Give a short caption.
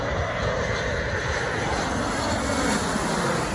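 Embraer E175's twin turbofan engines as the jet passes low overhead on final approach.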